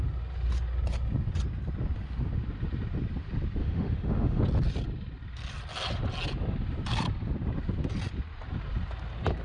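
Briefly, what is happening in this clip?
Bricklaying: a steel trowel scraping mortar on the board and along the face of perforated clay bricks, with scattered sharp clicks and knocks as bricks are set and tapped into place. A steady low rumble runs underneath.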